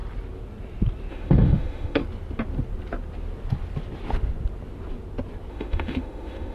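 Wooden beehive equipment being handled: scattered knocks and clicks of frames and boxes, with one loud knock about a second in.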